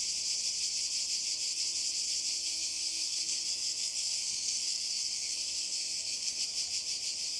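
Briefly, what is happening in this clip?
A chorus of cicadas.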